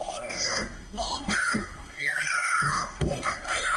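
Toddlers' high-pitched voices calling out and babbling as they play, with a long, falling cry about two and a half seconds in.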